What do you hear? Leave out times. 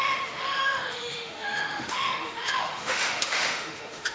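A badminton rally with sharp racket strikes on the shuttlecock.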